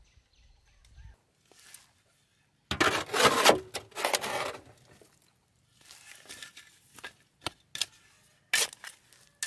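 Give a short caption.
Loads of soil and dark compost dropped onto bare, stony dirt ground, each landing with a loose crunching rush.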